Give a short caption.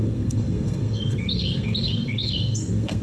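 A songbird singing two short phrases of rapid repeated slurred notes.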